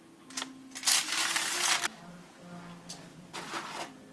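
Spatula scraping and lifting freshly baked saffron buns off a paper-lined baking tray: a click, then a rustling scrape of about a second, another click, and a shorter scrape near the end.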